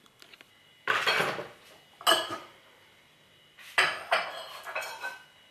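Dishes and cutlery clattering as they are handled and set down during kitchen cleanup: several short bursts of clinks and knocks with a brief ringing after them, at about one second, two, three and a half and four and a half seconds in.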